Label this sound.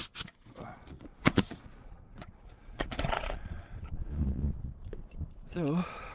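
nail gun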